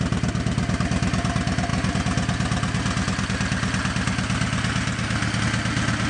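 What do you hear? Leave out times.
Kawasaki Vulcan 1700's 1700cc liquid-cooled V-twin idling steadily in neutral through an aftermarket Vance & Hines exhaust.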